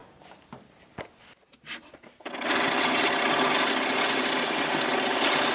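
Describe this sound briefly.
Bernina 570 QE sewing machine stitching steadily with its zipper foot along a zip, top-stitching through the fabric layers.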